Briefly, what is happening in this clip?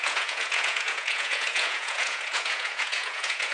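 Plastic shaker bottle of drink being shaken hard, giving a fast, continuous rattling and swishing noise at a steady pace.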